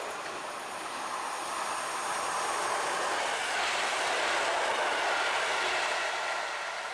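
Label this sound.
train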